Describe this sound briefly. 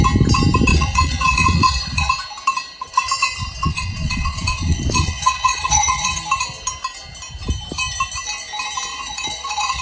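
Livestock bells clanking and ringing without a break as the animals graze, with a low rumble that comes and goes.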